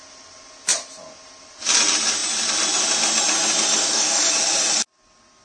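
A sharp click about half a second in, then a power drill running a hole saw in a tube notcher, cutting a fish-mouth into the end of a tube. It runs loud and steady for about three seconds and then stops abruptly.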